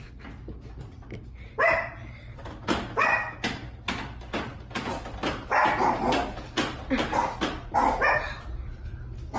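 Dog barking: a run of separate short barks spread a second or so apart.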